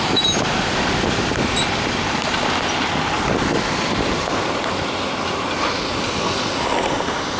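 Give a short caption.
Moving vehicle heard from inside its cab.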